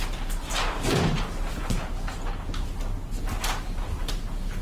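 A dull thump about a second in, with a few light knocks and clicks around it: handling noise at the podium and its microphone as the presenter gathers her papers and steps away.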